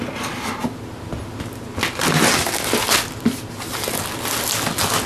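Plastic shrink wrap being torn open and peeled off a cardboard graphics-card box. A few light taps come first, then crinkling in bursts from about one and a half seconds in.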